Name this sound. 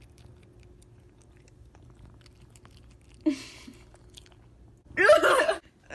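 cat eating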